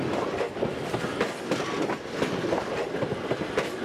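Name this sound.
train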